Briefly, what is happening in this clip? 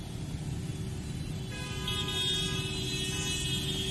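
Road traffic: a steady rumble of passing vehicles.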